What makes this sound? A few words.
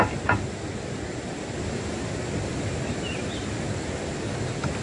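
hammer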